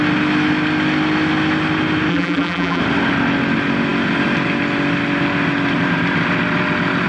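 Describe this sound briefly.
A RagWing Stork's 2SI AMW 100 hp two-stroke engine and propeller running while the light plane taxis.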